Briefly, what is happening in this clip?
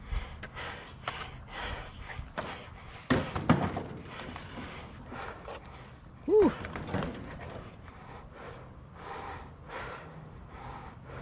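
Irregular knocks, clanks and thumps of handheld lawn equipment being moved around on a landscape trailer.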